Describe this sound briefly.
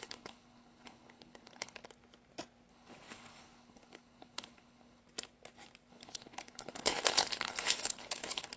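Clear plastic packaging crinkling as squishy toys are handled.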